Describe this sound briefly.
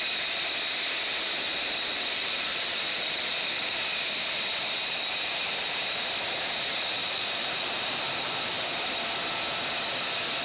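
Lockheed Martin F-35A Lightning II's single Pratt & Whitney F135 turbofan running steadily at ground idle close by: a loud, even rush with a high whine.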